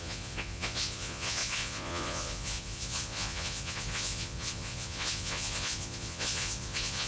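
Garden bonfire burning, crackling and popping with irregular sharp snaps.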